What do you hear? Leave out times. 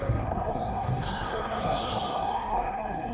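Basketball game sounds in a gymnasium: a ball bouncing on the hardwood court amid distant players' and spectators' voices, echoing around the hall.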